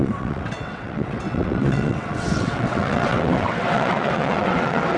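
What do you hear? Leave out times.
Electric-hauled freight train of hopper wagons passing close by.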